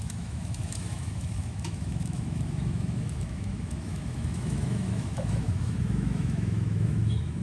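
Low rumble of road traffic that swells for a couple of seconds starting about four and a half seconds in, then eases, with a couple of faint clicks.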